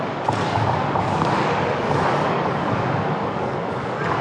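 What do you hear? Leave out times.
Basketball game noise: a steady hubbub of crowd and players.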